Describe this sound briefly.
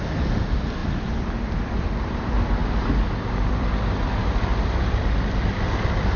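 Road traffic at a busy junction: cars driving past close by, with a steady rumble.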